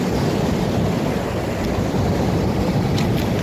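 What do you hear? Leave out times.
Sea surf breaking and washing over a pebble shore.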